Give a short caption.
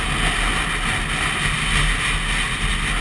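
Vespa PX200 scooter's two-stroke single-cylinder engine running on the move, under a steady rush of wind on the microphone. The engine's pitched note comes and goes in a few stretches as the throttle changes.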